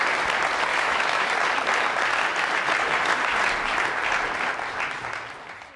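Audience applauding in a hall with echo, fading out near the end.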